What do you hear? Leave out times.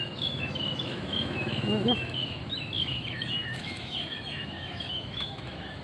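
Small birds chirping.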